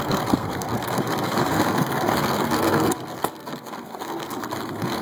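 Riding noise from a moving road bicycle, picked up by a phone mic clamped to the handlebars: a steady rush of tyres on asphalt and air over the mic, broken by many small clicks and knocks. It drops noticeably quieter about three seconds in.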